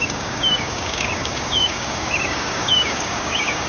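A songbird singing short chirps, about two a second, alternating a falling note and a quick wavering note, over a steady background hiss.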